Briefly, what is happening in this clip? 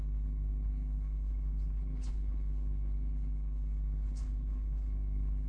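Loud, steady electrical mains hum picked up by a webcam microphone: a low buzz with several overtones that never changes. Faint scattered clicks and taps sound now and then above it.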